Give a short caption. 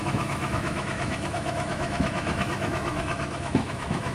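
ALCO WDM-3A diesel locomotive running steadily with a train in motion, its 16-cylinder engine sound mixed with wheel and rail noise.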